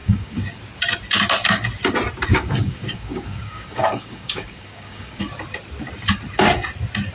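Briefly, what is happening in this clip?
Irregular small plastic clicks and taps from a syringe's tube being fitted against the cartridge carrier of an Epson inkjet print head.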